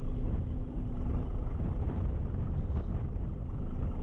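Strong wind buffeting the microphone: a steady low rumble. A faint hum comes and goes underneath it.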